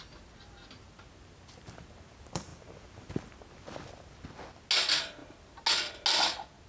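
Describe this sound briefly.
Handling of camp cooking gear: scattered light clicks and knocks.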